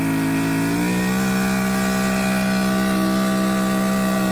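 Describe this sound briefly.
Force 150 hp two-stroke outboard running hard under load on a marine dynamometer.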